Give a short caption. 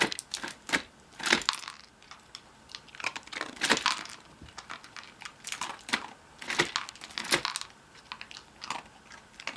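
Gumball-style dog treat dispenser being worked by dogs: irregular plastic clacks and rattles as treats drop into the tray, mixed with a dog crunching and nosing at them. The noise comes in clusters.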